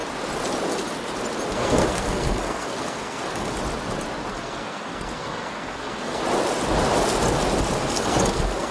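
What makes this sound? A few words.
thunderstorm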